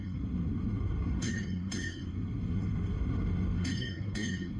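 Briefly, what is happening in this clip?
Ship's engine-room machinery running, heard from inside a large marine engine: a steady low drone and hum.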